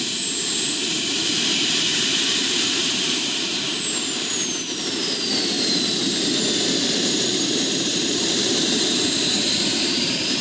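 Twin JetCat P120 model jet turbines running at low power: a steady rush under a high whistling whine. One whistle slides slowly down and then climbs back up near the end while another holds high.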